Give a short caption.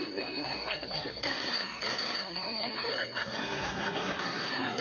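Telephone ringing in repeated bursts, about four rings with short gaps between them, over laughter.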